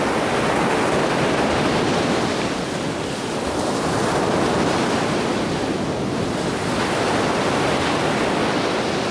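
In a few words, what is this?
sea waves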